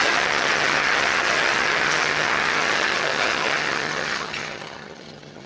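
A large audience applauding, the clapping dying away near the end.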